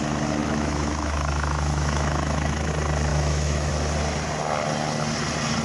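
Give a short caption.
Eurocopter EC145 twin-turbine police helicopter hovering low as it comes in to land.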